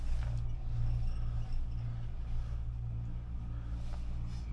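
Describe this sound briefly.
Steady low hum and rumble of a ride on a Doppelmayr detachable eight-seat chairlift with its bubble canopy closed.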